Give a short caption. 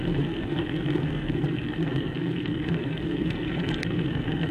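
Steady rolling road noise from a bicycle climbing slowly on a rough country lane, recorded from a camera mounted on the bike, with a few sharp clicks.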